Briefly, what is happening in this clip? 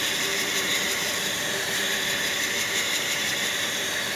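Textile lab sample machine running with a steady hum and hiss.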